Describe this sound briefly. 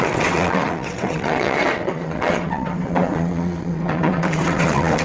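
Excavator's hydraulic grapple grabbing and dragging scrap metal and appliances out of a wooden-floored trailer bed: repeated sharp cracks, clanks and crunches of metal on metal and wood, over a steady engine hum.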